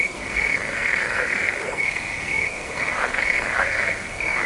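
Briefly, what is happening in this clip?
Crickets chirping in a steady, even rhythm, with frogs calling over them at irregular intervals, several calls close together at times.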